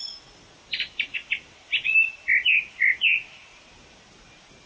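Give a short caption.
Wild birds calling: bursts of short chirps, rapid trills and quick down-sliding whistled notes, with brief pauses between phrases.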